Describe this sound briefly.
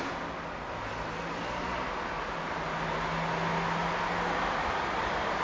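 Street traffic through an open window: cars and a scooter pulling away from a traffic light that has just turned green, engines accelerating over steady road noise.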